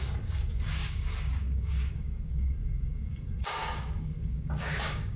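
Side extension wing of an Erbauer EMIS254C mitre saw being slid out on its metal rods: several short sliding, scraping swishes, the loudest about three and a half seconds in, over a steady low hum.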